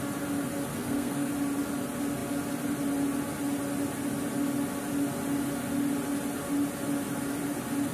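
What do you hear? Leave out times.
Compact ring spinning frames running: a loud, steady machine hum with a strong low drone and a haze of hiss from the turning spindles and drafting rollers.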